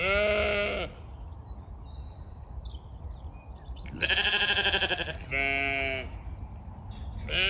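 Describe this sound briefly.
Zwartbles sheep bleating as the flock walks up: five drawn-out bleats in three bunches, at different pitches from more than one sheep.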